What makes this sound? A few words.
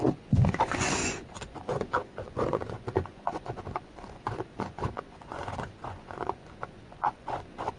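marker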